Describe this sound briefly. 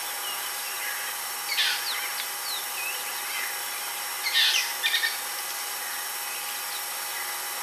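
Wild birds calling: scattered short chirps and whistles over a faint steady hiss.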